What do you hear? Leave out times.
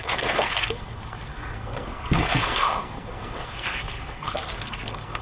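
Water splashing and dripping as a redfish is scooped in a landing net beside a kayak and brought aboard.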